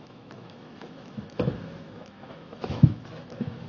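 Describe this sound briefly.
Soft thumps and rustles of a foam seat cushion being set onto a carpeted bench seat and pressed down by hand, with a few footsteps on the floor. Irregular handling knocks.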